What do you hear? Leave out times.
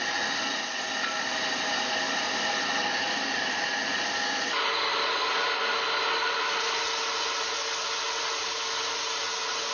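Electric woodworking sanding machines running, first a disc sander and later a belt sander: a steady motor hum with the hiss of abrasive on wood. The sound changes abruptly several times as one machine or shot gives way to another.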